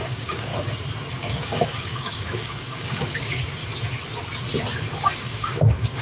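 Cold water running from a kitchen tap over brown rice in a strainer as the rice is rinsed. About five and a half seconds in, a single thump as the flow stops.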